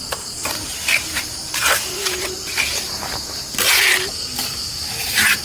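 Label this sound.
insects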